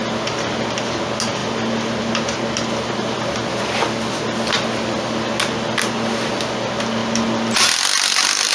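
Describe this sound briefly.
Sharp metal clicks and clinks of hardware being handled at an ATV's front wheel hub.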